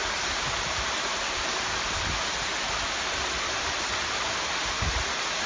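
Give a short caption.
Waterfall pouring steadily: an even, unbroken rushing of falling water, with a few brief low bumps.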